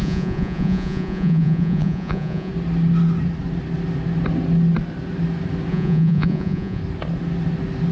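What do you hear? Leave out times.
Cabin noise of an Airbus A320 rolling slowly onto the runway, its CFM56-5 engines at idle: a steady low hum that swells and fades slightly, over a rumble, with a few faint clicks from the cabin.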